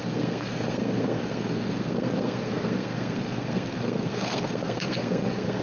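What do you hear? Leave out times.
Ginger kitten purring softly in a steady, pulsing rumble.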